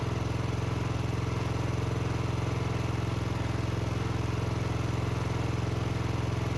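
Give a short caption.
Royal Enfield Bullet 350 single-cylinder engine idling steadily and loud while its carburettor's mixture screw is turned to tune the idle.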